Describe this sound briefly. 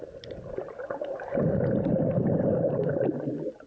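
Muffled sloshing and gurgling of sea water heard through an underwater camera housing.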